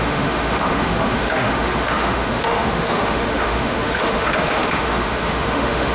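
Irregular small clicks and light knocks of hand tools working on metal parts of an air compressor during minor adjustments, over a steady background hiss.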